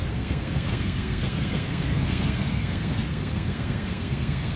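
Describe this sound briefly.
Freight cars rolling past: a steady low rumble of steel wheels on the rail.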